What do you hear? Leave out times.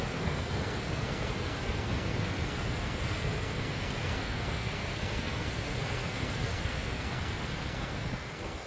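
Niagara Falls' roar of falling water: a loud, steady rush, with wind buffeting the microphone.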